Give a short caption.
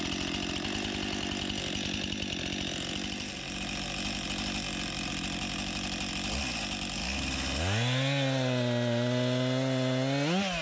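Stihl chainsaw running at high revs.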